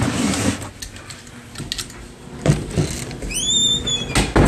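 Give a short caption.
Handling noise from toys being rummaged through and the phone moved: scattered bumps, rustles and clicks.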